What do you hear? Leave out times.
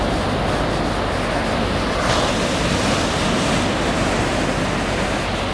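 Small ocean surf breaking and washing up the sand in a continuous rushing hiss. It swells and eases with each set of waves.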